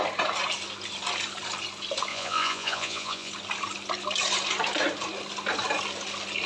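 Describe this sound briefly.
Kitchen tap running into a sink while plastic bottles and glasses are rinsed by hand, water splashing over them, with scattered knocks and clinks as the items are handled.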